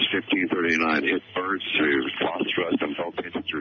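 Speech heard over a radio link: a continuous, narrow, telephone-like voice with the treble cut off.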